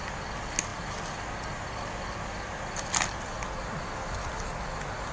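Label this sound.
slingshot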